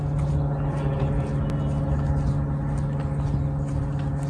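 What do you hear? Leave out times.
Steady low mechanical hum with a constant droning pitch and a rumble beneath it.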